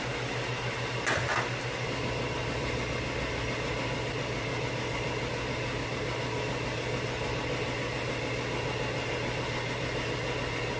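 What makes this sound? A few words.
machine hum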